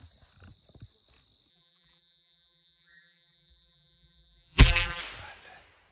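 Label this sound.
gunshot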